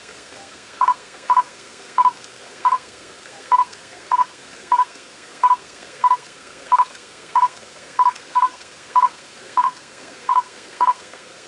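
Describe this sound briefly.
Nikon Z mirrorless camera's focus-confirmation beep.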